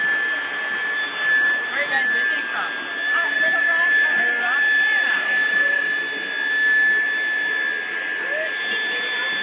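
Build-A-Bear stuffing machine's blower running, a steady rush of air with a constant high whine, as fluff is blown through the nozzle to stuff a plush bunny.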